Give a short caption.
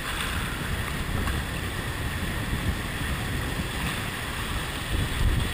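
River riffles rushing past the board: a steady, faint hiss of moving water.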